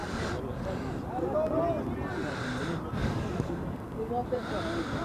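Shouts and calls from footballers and touchline spectators on an outdoor pitch during play, with a couple of sharp knocks, one near the start and one about three and a half seconds in.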